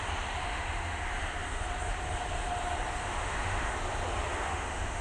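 Jet airliner engines, a loud steady rush of noise with a faint whine that fades about three seconds in.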